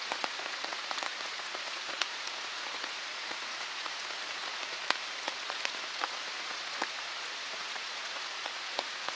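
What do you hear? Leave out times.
Steady rain falling through woodland onto leaves and puddled ground. Close drops tick sharply here and there.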